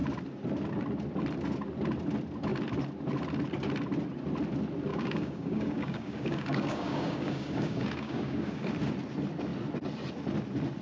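Kiddie roller coaster train (the Crazy Caterpillar) running on its track, heard from on board: a steady low rumble with irregular rattling and clattering from the wheels and cars.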